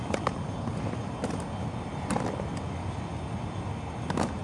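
Steady low outdoor background noise with a few short, light clicks and taps, several of them near the start.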